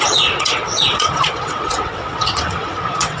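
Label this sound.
bird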